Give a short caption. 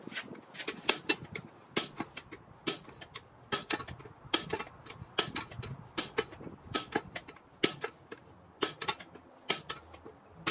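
Hand hammer striking a handled hot punch driven into a glowing steel billet on the anvil.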